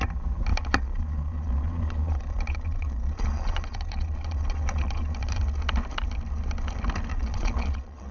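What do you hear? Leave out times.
Mountain bike rolling over a gravel dirt trail, heard from a camera riding on the bike: a steady low wind rumble on the microphone, with tyre crunch and frequent sharp rattles and knocks as the bike goes over bumps.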